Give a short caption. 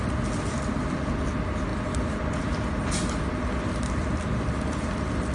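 Steady low machine hum.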